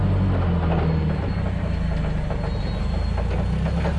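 Forklift engine running steadily under way, heard from the driver's seat, a low drone whose note shifts slightly about a second in, with some light rattles and clicks.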